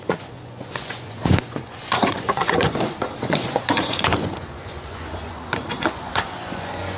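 Small pieces of fatwood handled in the fingers close to the microphone: irregular rubbing, clicks and light knocks, with two sharper knocks, one about a second in and one about three and a half seconds in.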